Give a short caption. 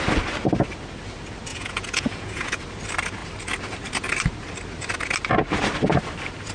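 Pinking shears snipping through petticoat seam allowances, with fabric being handled.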